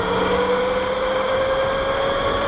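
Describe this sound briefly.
Electric go-kart's motor whining, its pitch falling and rising with speed.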